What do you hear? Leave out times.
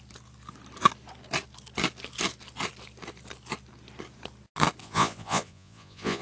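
Close-up crunching and chewing of crispy fried samosa, with many sharp crackly bites one after another.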